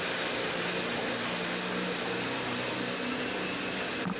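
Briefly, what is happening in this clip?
Lifted Jeep driving slowly: a steady low engine hum under a constant rushing noise.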